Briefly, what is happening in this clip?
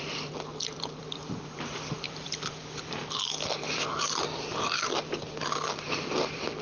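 Close-miked chewing and biting of crunchy fried onion rings: a dense, irregular run of crisp crunches and mouth sounds.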